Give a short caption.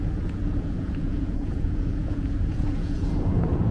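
Outdoor ambience at a ferry port.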